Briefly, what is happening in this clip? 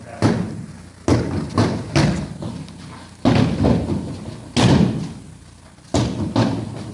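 Kicks landing on freestanding heavy bags: a string of dull thumps, about ten, at uneven spacing as several students strike their bags in turn.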